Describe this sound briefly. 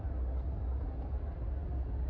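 Crowd of people talking and milling about in a busy street, a steady chatter with no single voice standing out, over a loud, constant deep rumble.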